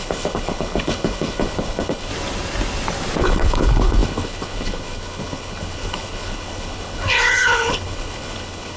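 A fast run of light knocks for about two seconds, then a loud thump with a low rumble about three and a half seconds in, and near the end a domestic cat meows once, a wavering call lasting under a second.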